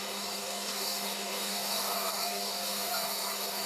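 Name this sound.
bandsaw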